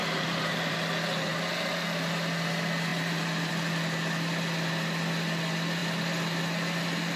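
Oster countertop blender motor running at a steady, even pitch while blending a thick liquid mixture. It stops near the end.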